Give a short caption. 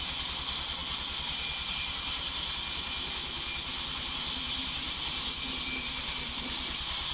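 Large band sawmill running steadily, its blade cutting lengthwise through a log with a constant high hiss over the low, even hum of the drive motor.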